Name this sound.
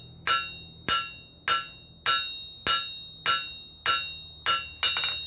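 hammer on anvil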